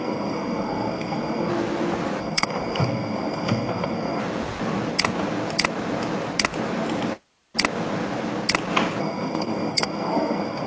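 Sharp single computer mouse clicks, about seven spaced unevenly over a steady low hum. The sound cuts out completely for a moment just past the middle.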